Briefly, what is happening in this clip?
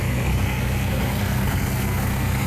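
Oshkosh rotary snow blower truck working a roadside snowbank: its heavy engine running steadily under load, with the rush of the front auger and impeller tearing into snow and blasting it out the chute.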